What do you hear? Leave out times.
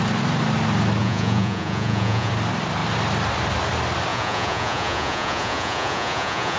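Steady rain falling.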